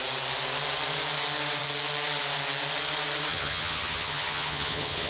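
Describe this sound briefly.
Multicopter's electric motors and propellers buzzing steadily in flight, a stack of tones wavering up and down together, with a constant high whine above.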